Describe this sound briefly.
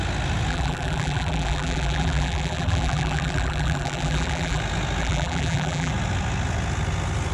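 Heavy engine running steadily and loudly.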